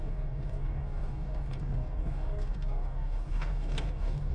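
A vehicle's engine running steadily as it drives along a rutted dirt road, with a few short knocks or rattles near the end.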